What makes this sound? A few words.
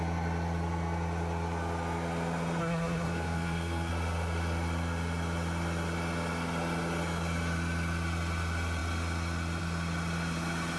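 turboprop engine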